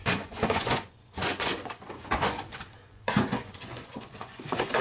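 Ingredient packets and containers being moved about on a kitchen counter: irregular rustling and clattering of plastic packaging and small items, in three bursts of handling.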